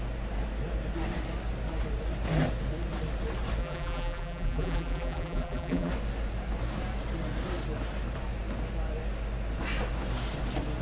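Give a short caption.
Cardboard shipping box being handled and worked open: irregular scraping and rustling of the cardboard.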